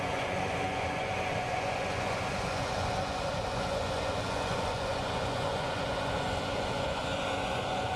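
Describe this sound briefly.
Gleaner S96 combine harvester running while it harvests soybeans: a steady engine and threshing drone with a high whine on top.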